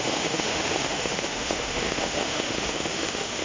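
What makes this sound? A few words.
rain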